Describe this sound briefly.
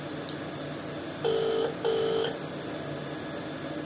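Telephone ringback tone from a mobile phone while a call rings out.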